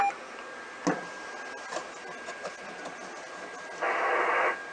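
Last key-press beeps and a click from the AOR AR8600 receiver's keypad, then a sharp click about a second in. A faint, steady high whistle comes through the receiver on upper sideband, with a short burst of hiss about four seconds in.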